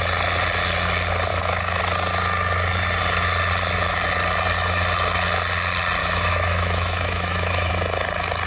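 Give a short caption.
Guimbal Cabri G2 light helicopter hovering low and manoeuvring to land, its main rotor and four-cylinder piston engine running steadily as a continuous low rotor beat with rushing rotor-wash noise.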